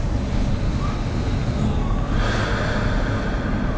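A seated meditator's breathing, with a long breath through the nose about two and a half seconds in, over a steady low rumble.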